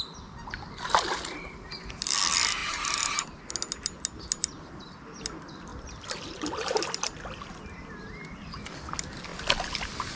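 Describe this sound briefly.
Intermittent clicking and rattling of a spinning fishing reel being wound and handled, with occasional splashes on the water.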